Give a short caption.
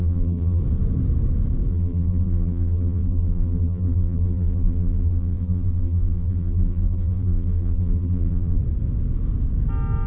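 Steady low rumble of a moving vehicle's road noise, with wet tyres on the road.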